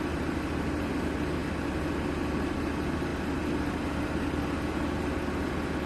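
Crawler excavator's diesel engine running steadily.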